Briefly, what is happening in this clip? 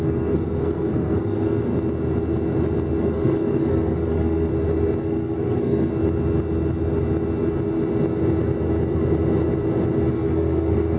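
Jet airliner engines heard from inside the passenger cabin during the climb after takeoff: a steady, loud drone with a strong low hum and a few faint high whines.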